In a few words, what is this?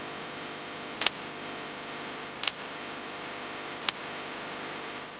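ticking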